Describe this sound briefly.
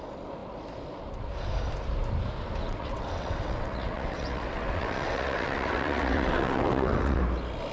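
Road bike rolling along a tarmac street, with steady tyre and wind noise on the bike-mounted camera's microphone.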